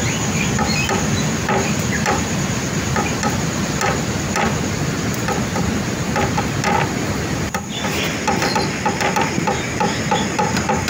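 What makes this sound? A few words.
ticking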